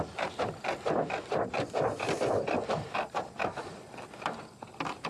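Hand tin snips cutting through a sheet of metal valley flashing: a quick, irregular run of short, sharp snips.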